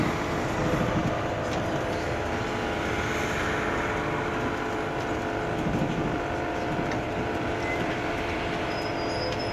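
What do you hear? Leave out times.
Engine and road noise heard inside the cab of a heavy vehicle driving in slow traffic.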